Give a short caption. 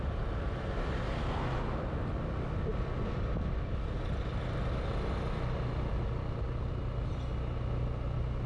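Road noise from a motor scooter being ridden through town traffic: a steady low rumble, with a few brief swells as other vehicles go by.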